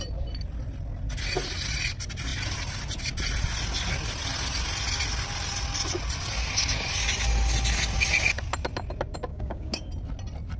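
A steady hiss lasting about seven seconds, then a run of light metallic clicks and taps as a steel timing gear is handled and set onto the front of a diesel engine block.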